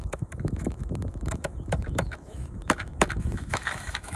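Hands handling a cardboard toy-pistol box: scattered taps, rubs and clicks, two sharper clicks about three seconds in, over low wind rumble on the microphone.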